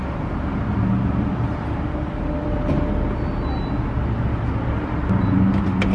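Steady rumble and hiss of vehicle and machinery noise at a gas station pump, with a low hum that grows louder about five seconds in.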